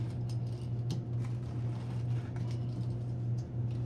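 Pizza cutter wheel rolling through a crisp fried tortilla with crunchy burnt cheese and pepperoni, giving irregular crisp crunches and clicks. A steady low hum runs underneath.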